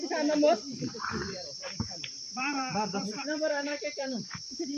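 A steady, high-pitched chorus of crickets trilling without a break, with indistinct voices talking over it.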